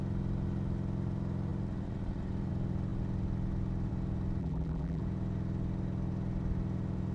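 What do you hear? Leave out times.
Harley-Davidson Forty-Eight's air-cooled 1200 cc V-twin running steadily.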